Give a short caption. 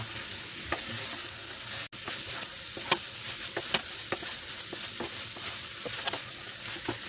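Wooden spatula stirring soya chunks in masala in a non-stick frying pan: a steady sizzle of frying with frequent short scrapes and taps of the spatula against the pan.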